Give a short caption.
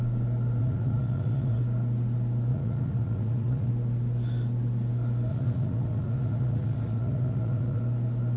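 Steady low hum from a running kitchen appliance.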